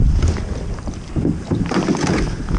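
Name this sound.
boat motor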